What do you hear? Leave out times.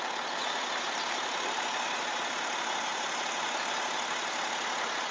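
Steady, even road-traffic noise that does not rise or fall.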